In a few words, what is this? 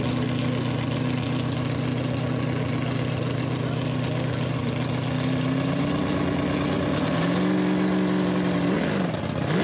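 drag car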